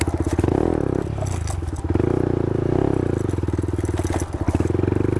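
Yamaha MT-15 single-cylinder motorcycle engine with a full-system exhaust running under way at fairly steady revs. The revs dip briefly about a second in and drop again right at the end as the throttle is eased.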